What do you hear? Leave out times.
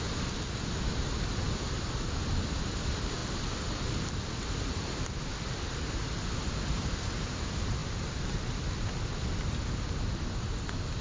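Wood fire in a fire pit burning with a steady hiss and a few faint pops.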